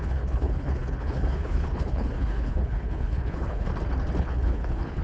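Vehicle driving over a rough dirt road: a steady low engine and tyre rumble with continuous irregular rattling and jostling.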